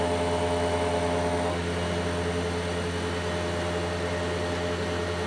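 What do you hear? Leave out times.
A few handling knocks.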